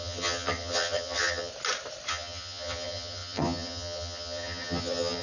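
Hand salt grinder twisted over a frying pan: a run of sharp, irregular grinding clicks for about three seconds, then a single louder knock about three and a half seconds in.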